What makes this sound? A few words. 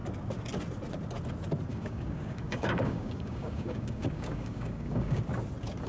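box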